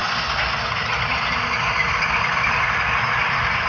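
Sound decoder in a model GE U25B diesel locomotive playing its engine start-up and running sound through the model's small speaker: a steady, thin, rattly diesel noise with no deep bass.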